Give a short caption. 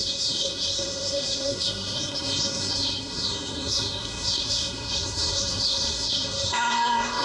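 A church bell tolling slowly.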